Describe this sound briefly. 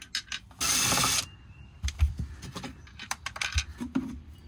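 Scattered plastic clicks and rattles from dismantling the centre console trim and handling its wiring connectors.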